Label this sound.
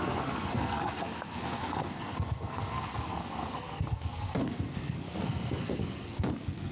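fireworks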